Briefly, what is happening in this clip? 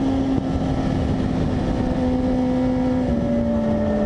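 Motorcycle engine at track speed, heard from on board: its pitch climbs under acceleration and drops back several times as the rider shifts and brakes for corners.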